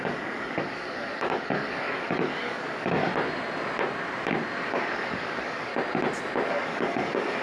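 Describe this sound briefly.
Aerial fireworks display.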